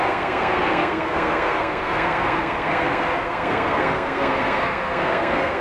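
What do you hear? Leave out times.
Racing motorcycle engines running hard, their pitch sliding up and down as the bikes pass and change speed, over a steady rushing noise.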